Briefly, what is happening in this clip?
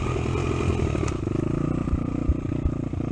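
Pit bike engine heard onboard, revving up and down as the throttle is opened and shut.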